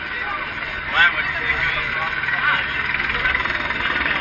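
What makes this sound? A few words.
crowd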